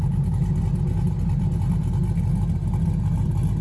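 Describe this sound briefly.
LS6 V8 idling steadily, heard at its dual exhaust tips, after a bearing rebuild.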